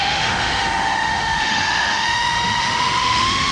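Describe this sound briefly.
Whine of a 5-inch FPV racing drone's 2500kv T-Motor brushless motors and propellers as it chases a vehicle, with wind rush underneath.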